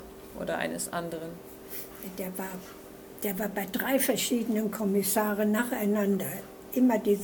I’m with Maria Fisch in her small office full of books and papers helping her archiving some of her images from the Kavango on the computer. While doing so, I’m trying to squeeze as many stories as possible out of her; sometimes I’m successful… but Maria is a hard worker...
Maria Fisch spent 20 years in the Kavango area, first as a doctor then as ethnographer. She published many books on the history, culture and languages of the area.
Swakopmund, Namibia, 2 January 2009, 15:44